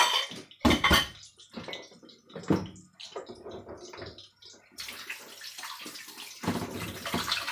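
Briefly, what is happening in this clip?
Minced pork and shrimp patties sizzling in hot oil in a frying pan.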